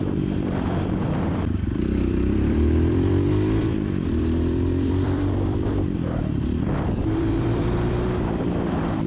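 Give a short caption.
Dirt bike engine under way, its pitch repeatedly climbing as the rider accelerates and dropping at each gear change.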